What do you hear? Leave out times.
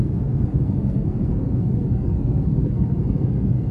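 Steady low rumble of engine and airflow noise inside the cabin of an Airbus A380-800 in flight after takeoff.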